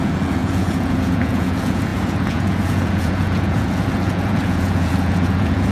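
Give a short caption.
Taiwan Railway DR3000-series diesel multiple unit pulling slowly into the platform, its diesel engines running with a steady low drone.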